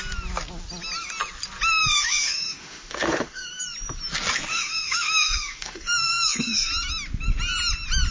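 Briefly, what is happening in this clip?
A large flock of fish-eating birds calling without pause, many short, high cries that rise and fall and overlap. A few sharp knocks cut in.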